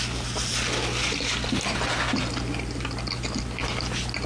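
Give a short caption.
Close-miked chewing of fried food.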